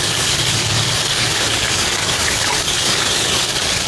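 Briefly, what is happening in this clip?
Crumb-coated chicken thighs deep-frying in very hot oil in a steel wok: a loud, steady sizzle, with a few light clicks as metal tongs turn the pieces.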